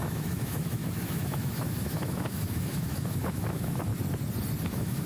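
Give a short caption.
Motorcycle ridden at a steady pace, its engine running as a continuous low drone under a steady rush of wind on the microphone.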